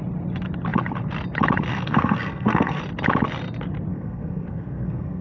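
A chainsaw's recoil starter is pulled in several quick tugs, spinning the two-stroke engine over with its spark plug out and grounded on the cylinder to check for spark. A steady low hum runs underneath.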